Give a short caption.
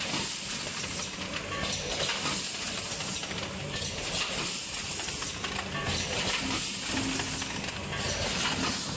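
Rotary stand-up pouch packing machine running.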